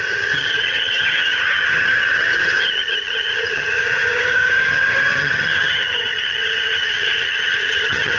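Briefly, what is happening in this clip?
Electric go-kart motor whining, rising in pitch as the kart accelerates and dropping back into corners, over and over. Tyres squeal on the sealed concrete floor through the turns.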